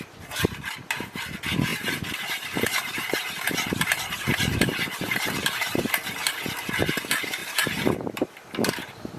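A metal spoon stirring turmeric into hot fat in a small aluminium pot, scraping and swishing round the pot in quick repeated strokes over a steady hiss. The stirring stops about eight seconds in.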